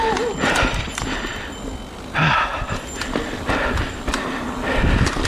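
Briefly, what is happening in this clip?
Mountain bike riding over a rough, leaf-covered dirt trail, with a steady stream of irregular knocks and rattles from the bike as the wheels hit bumps and roots, over the rumble of the tyres on the ground.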